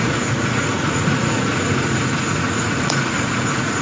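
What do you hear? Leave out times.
Insects chirping over a steady background hiss.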